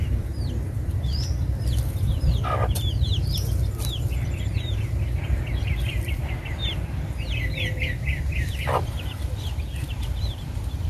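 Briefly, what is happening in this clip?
Chickens calling, with short high chirps scattered throughout and two quick runs of chirps, over a steady low rumble; a few sharp clicks stand out.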